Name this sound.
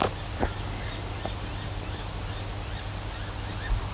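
ambience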